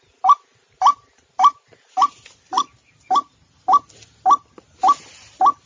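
White-breasted waterhen lure call played through a small speaker: a short rising 'kwak' note repeated steadily, nearly two a second.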